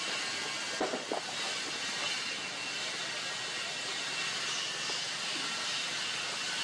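Steady high hiss of outdoor background noise, with one sharp click a little over half a second in and a fainter click just after it.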